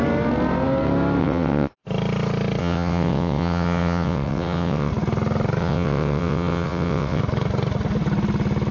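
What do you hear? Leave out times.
Vehicle engine accelerating hard.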